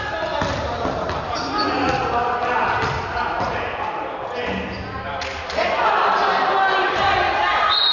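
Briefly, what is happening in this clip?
A basketball bouncing on an indoor court during a game, among many voices, all echoing in a large gym.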